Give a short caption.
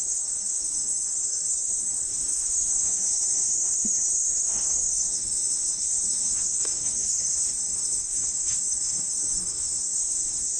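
Steady high-pitched insect chorus, a continuous chirring of crickets.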